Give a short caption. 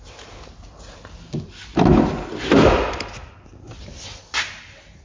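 Rear door of a BMW 1 Series hatchback being opened.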